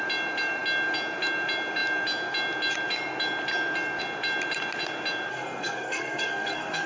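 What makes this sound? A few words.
crossing bell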